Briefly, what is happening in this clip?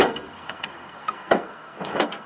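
Hand tools knocking and clanking against metal mower parts: a handful of sharp, irregular knocks.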